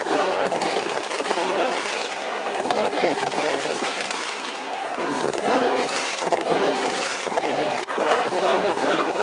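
Fireworks and firecrackers going off in a dense, continuous crackle, with many small bangs close together and no pause.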